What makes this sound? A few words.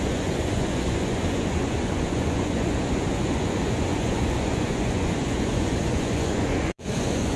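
weir water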